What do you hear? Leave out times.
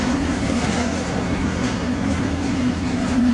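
Bus engine running while the bus drives, heard from inside the passenger saloon: a steady low drone with a held hum and road rumble, and a few light rattles.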